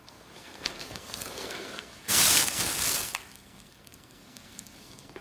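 Liquid dye splashing in a plastic bowl as a rubber bulb dispenser is dipped in to fill. It is loudest for about a second midway and quieter around it.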